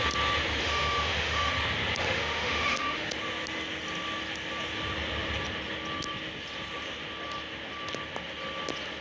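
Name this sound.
warning alarm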